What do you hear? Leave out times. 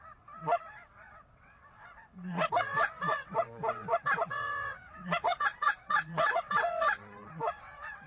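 Canada geese honking in flight.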